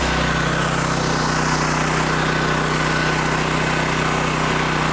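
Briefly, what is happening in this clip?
Black Max 7,500-watt gasoline generator with a Honda engine running steadily.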